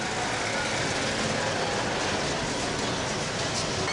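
Steady din of street traffic, motor scooters and auto-rickshaws, with voices of people in the street mixed in.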